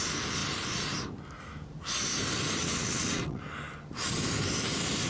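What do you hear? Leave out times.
A person blowing hard on campfire embers to coax them into flame.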